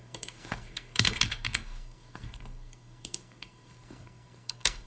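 Typing on a computer keyboard: a quick run of keystrokes about a second in, then scattered key presses, and one louder keystroke near the end.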